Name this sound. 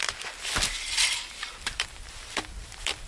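hand saw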